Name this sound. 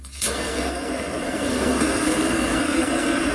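gas torch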